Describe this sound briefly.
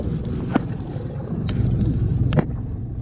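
Boat motor running steadily under the low rumble of the ride.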